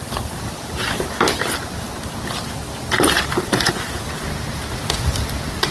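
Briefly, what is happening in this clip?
Small hand trowel scooping and scraping loose potting soil in a plastic tub and tipping it into a pot: scattered short crunching scrapes and knocks.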